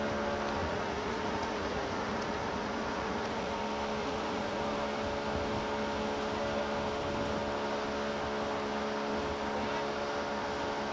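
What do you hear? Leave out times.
Motorboat engine running steadily at cruising speed, an even hum that does not change, over the rush of wind and churning water from the wake.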